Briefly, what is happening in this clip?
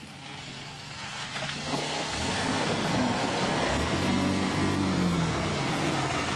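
4x4 Dodge Caravan minivan's engine revving as it drives through a mud hole, with the wash of tyres churning mud and water.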